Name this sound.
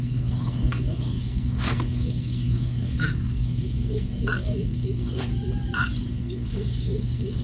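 bird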